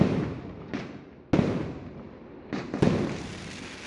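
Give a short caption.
Fireworks going off overhead.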